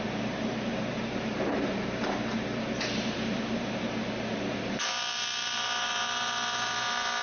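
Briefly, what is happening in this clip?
AC TIG welding arc on aluminum.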